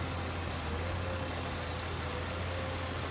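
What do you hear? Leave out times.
Scania R440 truck's six-cylinder diesel engine idling steadily.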